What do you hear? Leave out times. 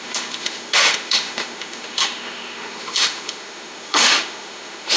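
Irregular metallic clicks and knocks as flexible armored cable and its connector are handled and fitted into a boiler control box. A faint steady low hum sits underneath.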